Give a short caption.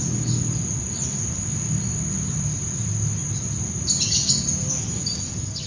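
Nature ambience of a steady high insect trill with frequent short bird chirps. A low rumble sets in at times, and the mix changes abruptly a few times, as if edited.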